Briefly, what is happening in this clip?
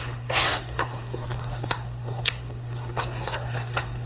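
Close-up eating sounds: crisp bites into a crusty fried burger bun and steady chewing, with many sharp crunches throughout. A steady low hum runs underneath.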